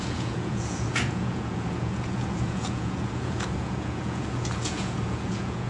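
Steady low hum of the room, with a few light clicks and taps at the counter as a card and papers are handled; the sharpest tap comes near the end.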